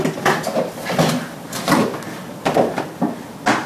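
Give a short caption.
A toddler handling toys on a hardwood floor: about half a dozen light, scattered knocks and rustles.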